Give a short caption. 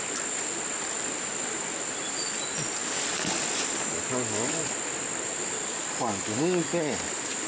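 Steady high-pitched insect drone.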